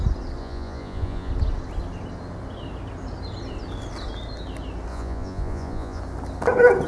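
Outdoor ambience of small birds chirping over a low rumble, then a dog barks loudly several times near the end.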